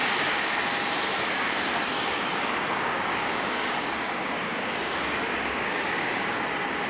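Twin jet engines of a Japan Airlines Boeing 777 running at taxi idle: a steady rushing hiss with a faint thin whine over it.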